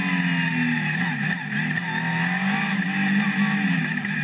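Touring race car engine running hard, its pitch rising and falling with the revs.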